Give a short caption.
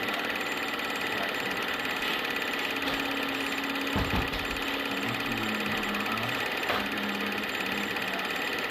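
Film projector running: a steady mechanical whirr with a fine clatter, unbroken throughout.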